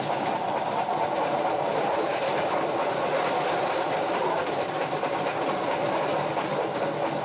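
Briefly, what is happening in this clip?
Ty2 steam locomotive, a 2-10-0 of the German class 52 type, running at speed and heard from on the locomotive: a steady rhythmic clatter and rumble of wheels and running gear on the rails.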